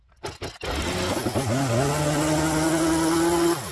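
Echo CS-3510 two-stroke chainsaw starting: a few sharp clicks, then the engine catches under a second in and runs at a steady pitch. The pitch dips briefly and recovers just before the end.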